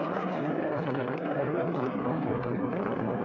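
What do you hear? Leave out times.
Loud, steady jet noise from a USAF F-16 fighter's single engine as it climbs steeply overhead.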